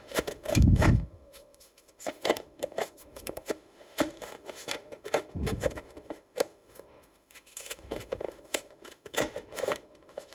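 Plastic clicks and rattles of a bolt-action Nerf foam-dart blaster being handled and loaded with darts, with a few soft thuds.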